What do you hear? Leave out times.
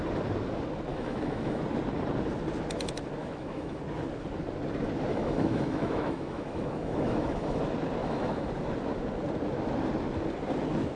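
Mountain bike ridden over packed snow.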